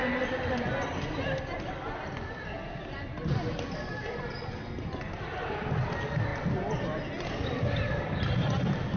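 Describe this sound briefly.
Badminton doubles rally on a wooden sports-hall court: sharp racket strikes on the shuttlecock and players' footfalls thudding on the floor.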